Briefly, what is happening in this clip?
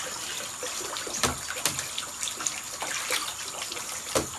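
Water spraying from a hose-fed sprayer at the top of a plastic toy slide and trickling down its surface: a steady hiss of water with scattered small taps and drips.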